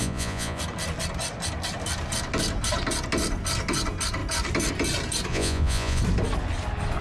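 Ratchet wrench clicking in quick uneven runs as a 4WD's rear wheel hub is worked on, over a vehicle engine running steadily.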